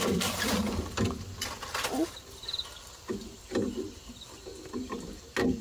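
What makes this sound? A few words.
knocking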